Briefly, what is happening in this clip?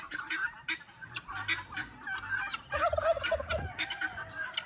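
Domestic turkeys and guinea fowl calling in a poultry pen.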